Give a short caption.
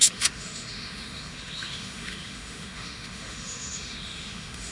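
Outdoor field ambience: small birds chirping over a low, steady background rumble.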